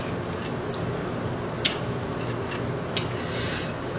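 Mukbang eating sounds: chewing with the mouth closed while fingers pull apart crispy fried chicken, with two short sharp clicks about two and three seconds in, over a steady low background hum.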